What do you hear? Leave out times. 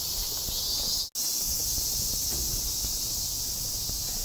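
Steady, high-pitched trilling of insects, with faint footsteps on a paved path.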